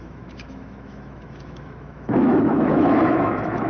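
A car engine starts suddenly about two seconds in and keeps running loudly, with a rough, noisy rumble.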